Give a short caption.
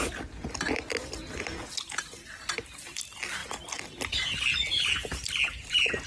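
Close-up chewing and biting of a whole frog from a bamboo-shoot curry: wet mouth clicks and small crunches, irregular.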